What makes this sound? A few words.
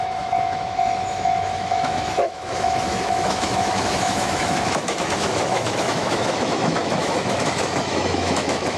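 steam train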